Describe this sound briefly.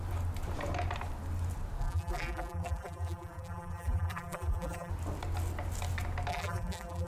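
Paint roller being rolled through thick, wet high-build primer on a fiberglass cockpit floor, with scattered light clicks and rattles, over a steady low hum.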